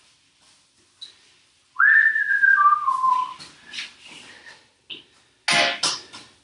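A person whistling a short falling phrase of a few notes, about two seconds in, for about a second and a half. Near the end come three short, sharp puffs of sound.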